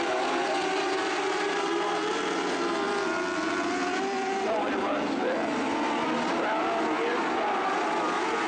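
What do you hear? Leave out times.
Several dwarf race cars' motorcycle engines running together, their overlapping pitches rising and falling as the cars accelerate and lift around the track.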